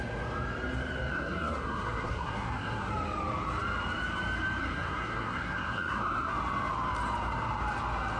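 Emergency vehicle siren wailing, its pitch rising and falling slowly with a cycle every few seconds.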